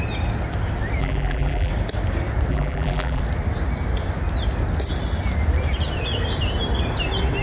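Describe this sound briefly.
Small birds chirping and twittering, with two sharp high chirps.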